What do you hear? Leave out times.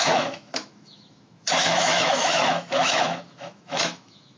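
Electric starter cranking a Kubota V2203 four-cylinder diesel in three bursts.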